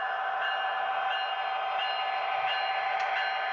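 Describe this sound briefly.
HO scale Kato F40PH model locomotive and its passenger cars running on the track: a steady motor whine over wheel and rail noise with faint regular clicking. It gets slowly louder as the train approaches.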